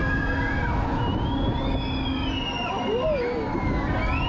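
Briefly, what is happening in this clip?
Wind rushing over the microphone on a moving spinning ride.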